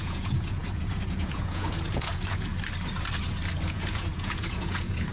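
Boat engine idling steadily, with a few short sharp clicks and knocks over it.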